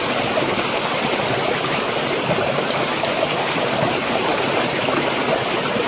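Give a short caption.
Light rain falling steadily into a puddle, a constant hiss of many small drops hitting water.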